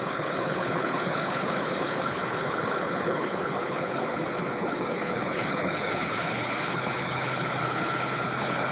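A vehicle engine idling steadily, with a low hum joining in about five and a half seconds in.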